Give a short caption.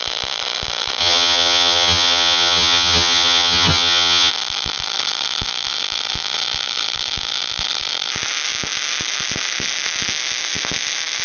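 MIG welding arc burning with the machine set too hot.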